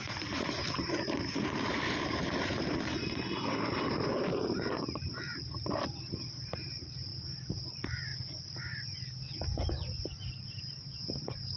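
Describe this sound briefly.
A steady high-pitched insect drone throughout.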